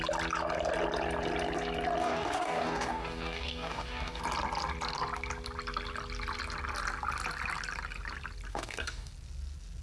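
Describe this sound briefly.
Milk pouring from a carton into a drinking glass.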